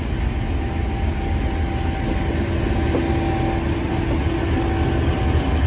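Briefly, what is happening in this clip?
Class 50 diesel locomotive's English Electric 16-cylinder engine working hard as it pulls away under power and passes close by: a deep engine note with a steady whine above it, growing gradually louder.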